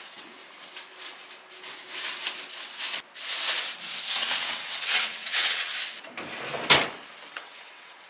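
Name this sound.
dishes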